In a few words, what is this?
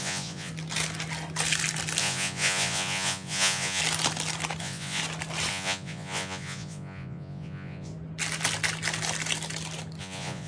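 parchment paper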